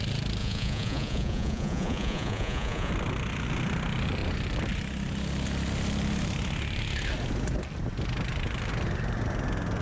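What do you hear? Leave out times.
Onboard sound of a racing go-kart's small engine running hard, its revs rising and falling through the corners, with wind buffeting the microphone.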